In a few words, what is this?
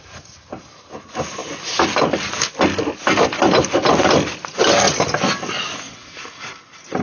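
driveshaft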